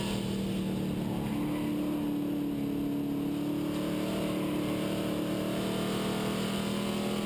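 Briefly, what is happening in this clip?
A stock-car race engine heard from inside its own cockpit at racing speed.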